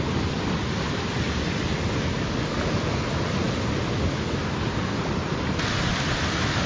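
Steady rushing of shallow river current flowing past a wader and a landing net, with a low fluttering rumble underneath; the hiss turns brighter about five and a half seconds in.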